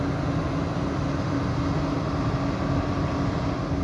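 Steady low rumble of heavy road vehicles, with a constant engine hum throughout.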